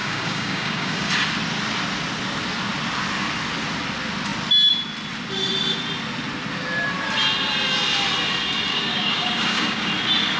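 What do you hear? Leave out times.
Road traffic running past, with vehicle horns tooting again and again.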